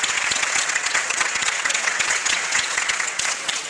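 Applause: many people clapping at once, dense and loud, thinning out near the end.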